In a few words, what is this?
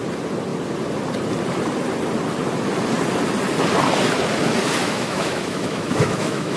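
rushing noise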